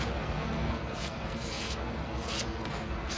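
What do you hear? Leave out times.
Irregular short scraping strokes of a brush spreading glue over an MDF panel, with the rustle of a fabric covering being handled and smoothed on, over a steady low hum.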